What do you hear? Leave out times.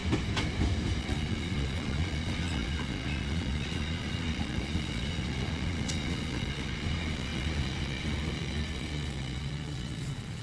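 Loaded coal wagons of a long freight train rolling past: a steady rumble with occasional wheel clicks over the rail joints and a steady high-pitched whine.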